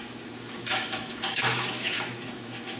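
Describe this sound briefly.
A steel pick tool scraping and clicking against the metal parts of a ZF 5HP19 automatic-transmission clutch drum as small retaining pieces are picked out.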